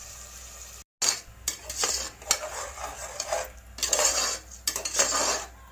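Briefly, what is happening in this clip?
Onion-tomato paste frying in oil with a steady sizzling hiss and a couple of light clinks.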